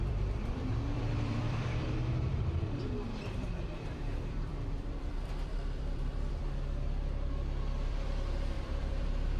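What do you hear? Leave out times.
Bus engine and drivetrain heard from inside the moving bus, a steady low drone over road noise.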